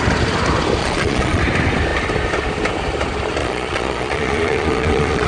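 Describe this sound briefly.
Kubota SPW-48C walk-behind rice transplanter's small engine running steadily as the machine works through a flooded paddy.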